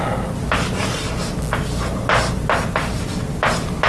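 Chalk writing on a blackboard: about six faint, short taps and strokes at irregular intervals as letters are formed.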